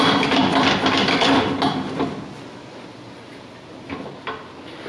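Rapid run of metal clicks and clanks for about two seconds as the adjustable steel cutting-head attachment of a homemade duplicating lathe is worked by hand, then two faint clicks near the end.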